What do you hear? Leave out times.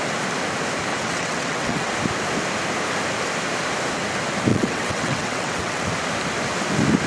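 Mountain river rushing through a rocky gorge: a steady, even rush of water.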